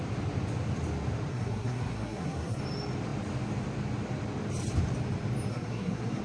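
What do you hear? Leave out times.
Interior sound of an MTR M-train electric multiple unit running in a tunnel: a steady rumble of wheels and running gear with a faint motor whine, as the train brakes toward a station stop.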